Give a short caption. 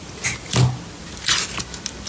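Thick two-tone slime in a plastic tub being poked and kneaded by hand, making sharp wet clicks and pops.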